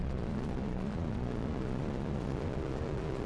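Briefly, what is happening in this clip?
Folk race car's engine heard loud from inside the cabin as it drives a dirt track, over a steady rush of road noise.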